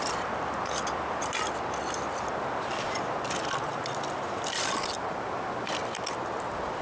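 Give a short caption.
Dry split kindling sticks and small branches clacking and clinking against each other as they are stacked by hand into a teepee, in irregular light knocks, over a steady faint hiss.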